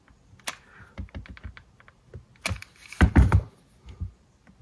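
Small clicks and taps of hands handling the parts of a home-made model-train rolling road, with a short run of heavier knocks about three seconds in.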